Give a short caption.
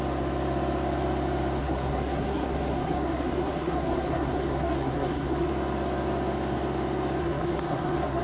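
Aquatic weed-harvester boat's engine running steadily as the boat moves along, its stern paddle wheels churning the water.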